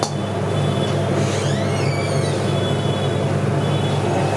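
A steady low mechanical hum runs throughout, with two sharp clicks at the start and a brief high squeaky chirp about two seconds in.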